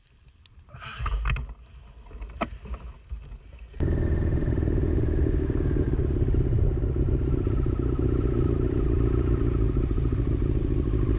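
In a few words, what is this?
motorcycle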